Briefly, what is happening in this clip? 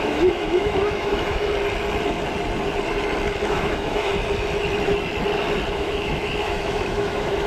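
Mountain bike rolling steadily along asphalt: a constant hum from the tyres on the road surface, with wind rushing over the microphone.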